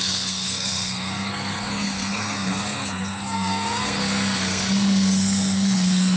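Big diesel engine of a pulling vehicle running flat out under load as it drags the sled down the track, heavily fueled and rolling black smoke. A steady high-revving drone that gets louder about five seconds in.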